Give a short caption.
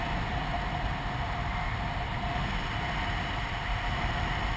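Steady noise of powered-paraglider flight: a constant engine-like drone with wind on the microphone, holding even.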